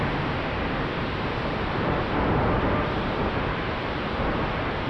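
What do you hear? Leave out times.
Steady loud rush of wind and propeller noise on the onboard camera of an electric radio-controlled P-47 warbird, its brushless motor at high throttle, with a faint steady whine underneath.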